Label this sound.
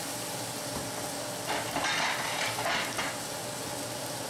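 frying chicken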